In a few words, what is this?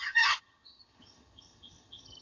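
turkey call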